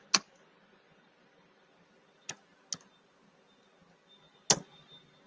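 A few computer keyboard keystrokes: three quick taps at the start, then three single taps spread over the next few seconds.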